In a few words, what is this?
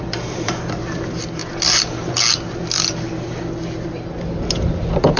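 ratchet wrench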